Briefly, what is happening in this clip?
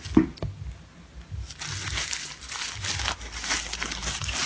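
Thin paper wrapping being crumpled and unfolded by hand.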